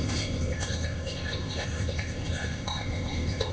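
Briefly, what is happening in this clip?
Cowbells on grazing cattle clanking and ringing irregularly, over a steady low hum.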